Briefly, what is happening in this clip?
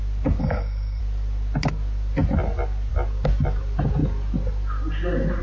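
Computer mouse and keyboard clicks.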